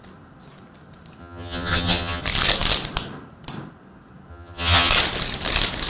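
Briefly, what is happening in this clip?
Foil wrapper of a Prizm soccer hobby pack crinkling and tearing as it is ripped open by hand, in several bursts.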